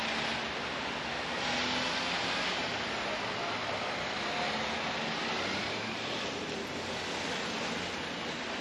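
Road traffic: vans and cars driving past close by, engines running and tyres on the road, a steady continuous noise.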